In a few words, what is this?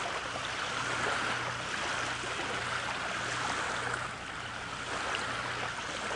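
stream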